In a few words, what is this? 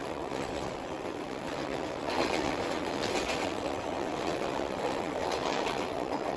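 subway train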